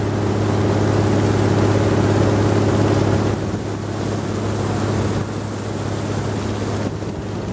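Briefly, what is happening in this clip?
Wooden river boat's engine running steadily under way, a noisy, unbroken drone, with the rush of water and wind over it.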